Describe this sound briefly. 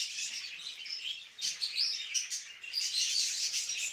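A flock of budgerigars chattering and warbling together in a continuous, high-pitched, scratchy din with a few brief lulls: the breeding-season chatter of budgies.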